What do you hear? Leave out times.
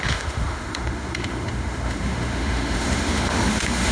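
A vehicle approaching and passing.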